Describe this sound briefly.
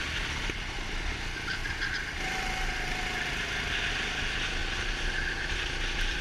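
Go-kart engine running at speed under the driver, heard from a helmet camera, with steady wind rush over the microphone.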